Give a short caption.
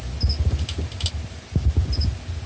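Irregular low thumps and rumble from a handheld phone being moved about.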